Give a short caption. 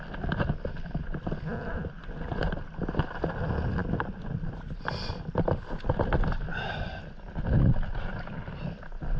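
Stand-up paddleboard paddle strokes.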